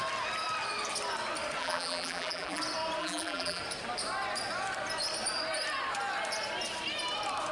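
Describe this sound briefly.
Basketball game play in a gym: a basketball dribbled on the hardwood floor, over continuous overlapping crowd and player voices that echo in the hall.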